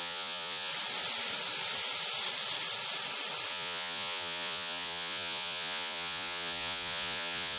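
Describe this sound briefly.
Steam locomotive letting off steam: a loud, steady hiss that starts abruptly and runs on unbroken.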